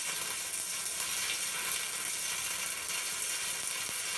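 Stick-welding arc from an AP Welding MMA-400 inverter welder, crackling steadily with a few sharper pops. The machine is being run to test its maximum output current.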